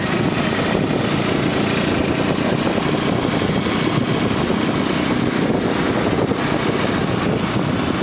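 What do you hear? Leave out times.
Motorbike engine running steadily while riding along at speed, mixed with a steady rush of wind over the microphone.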